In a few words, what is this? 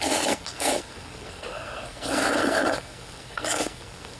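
noodle slurping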